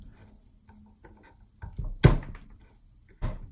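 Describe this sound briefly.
Chef's knife chopping green chili peppers on a wooden cutting board: irregular knocks of the blade on the board, with several sharper, louder strikes scattered through.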